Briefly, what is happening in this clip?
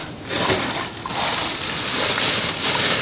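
Plastic carry bag rustling and crinkling as it is handled and lifted.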